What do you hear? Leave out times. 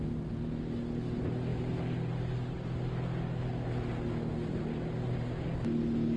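2021 Sea-Doo FishPro jet ski running at speed: a steady engine drone over rushing water and wind on the microphone.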